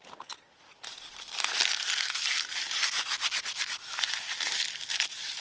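Dry birch bark being broken apart and rubbed between the hands into fine tinder: a dense crackling rustle that starts about half a second in and keeps going.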